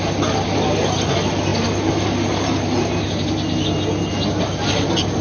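Busy market hubbub: a steady wash of crowd noise and indistinct distant voices, with a few faint high chirps.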